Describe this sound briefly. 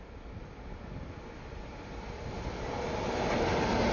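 Freight train passing through a station.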